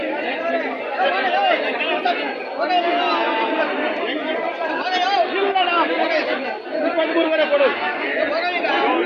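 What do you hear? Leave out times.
Crowd chatter: many men talking at once, their overlapping voices making a steady babble with no single voice standing out.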